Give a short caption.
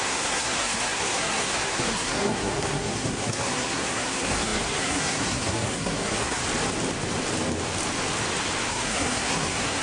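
Heavy rain falling steadily in a thunderstorm.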